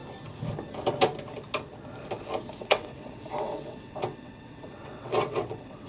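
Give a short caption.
Scattered light clicks and rustling from handling a small plastic cable connector inside a PC case, as the front-panel power switch lead is pushed back onto the motherboard header pins.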